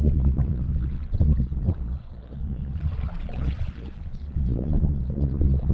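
Wind buffeting the microphone: an uneven low rumble that swells and drops, with a faint hiss coming in around the middle.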